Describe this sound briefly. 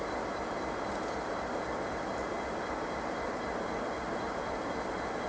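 V/Line N class diesel-electric locomotive idling close by, a loud, steady engine rumble with a fast even pulse underneath. It stays unchanged throughout.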